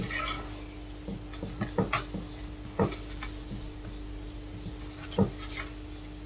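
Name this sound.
cat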